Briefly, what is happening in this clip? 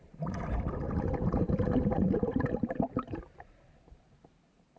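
A diver breathing underwater.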